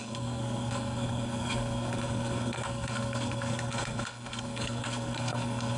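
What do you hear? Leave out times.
Irregular small clicks and taps of a screwdriver and small screws against a strain relief clip and metal plate as the screws are started by hand, over a steady low hum.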